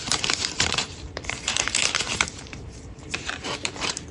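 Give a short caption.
Thin clear plastic wrapping being torn and crinkled by hand while miniature toy food boxes are unwrapped.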